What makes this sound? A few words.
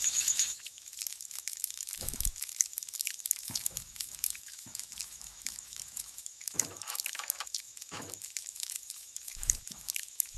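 cricket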